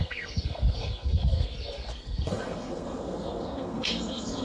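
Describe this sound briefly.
Geese honking: a quick run of repeated calls.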